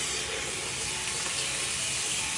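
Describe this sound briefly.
Bathroom tap running water into a sink.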